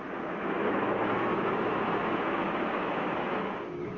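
A car running close by, heard as a steady, even rush of noise.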